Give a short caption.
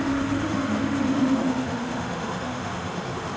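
Motor of a radio-controlled Seawind seaplane model running steadily with its propeller, a high-pitched buzz with many overtones.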